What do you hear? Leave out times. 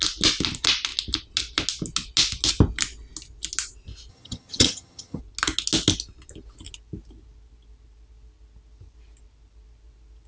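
Irregular sharp clicks and short scrapes of a pry tool working at a phone battery to break its strong adhesive.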